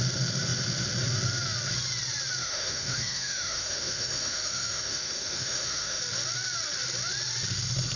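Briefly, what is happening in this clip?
Electric drill with a quarter-inch bit boring through a PVC pipe cap, running steadily under load.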